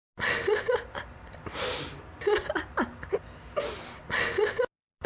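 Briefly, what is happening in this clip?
A woman laughing in breathy bursts.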